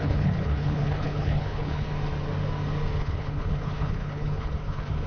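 Yamaha 90 outboard motor running steadily at cruising speed, a constant drone under the rushing noise of the boat's wake.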